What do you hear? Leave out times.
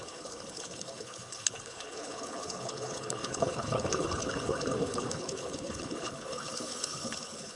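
Underwater sound from a scuba diver's regulator.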